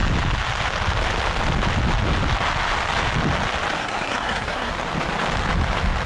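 Heavy rain falling steadily as a dense hiss, with low, gusty wind buffeting on the microphone that eases off in the middle and returns near the end.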